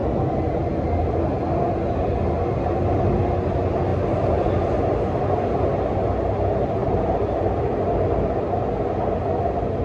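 Suzhou Metro Line 3 train with hybrid reluctance traction motors, heard from inside the car while running: a steady, loud rumble of wheels on rail and running gear, with a faint, even whine above it.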